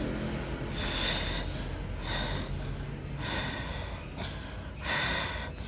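Baby monkey breathing in its sleep: short breathy snorts, about five of them, one every second or so.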